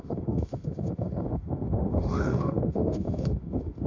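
Indistinct low speech over rustling and handling noise, with a short sharp scrape or click about three seconds in.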